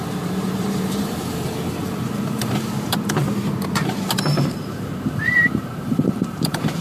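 Car running at low speed, heard from inside the cabin: a steady low hum, with a few sharp clicks in the middle and more uneven rumbling toward the end.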